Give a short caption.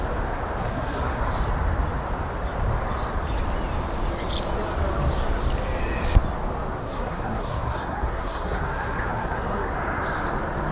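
Outdoor ambience.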